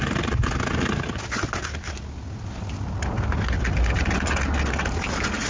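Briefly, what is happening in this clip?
Hands handling nylon webbing strips and a canvas chest rig on a wooden bench: soft rustling and scratching.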